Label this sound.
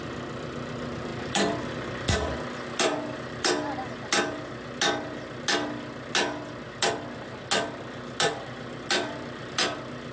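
hammer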